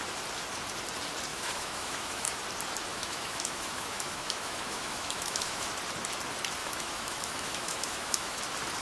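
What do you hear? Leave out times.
Gentle rain falling steadily: an even hiss with scattered sharp ticks of individual drops hitting a surface.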